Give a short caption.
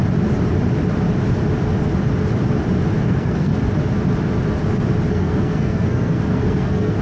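Steady cabin noise of a Boeing 787-9 in flight, heard from a window seat by the wing: its Rolls-Royce engines and the rushing airflow make an even, low-pitched noise with a faint steady hum.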